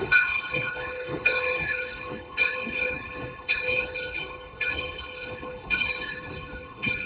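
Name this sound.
locomotive bell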